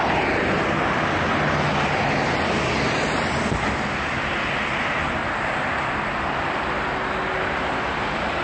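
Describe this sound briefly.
Road traffic noise from cars passing on a multi-lane road.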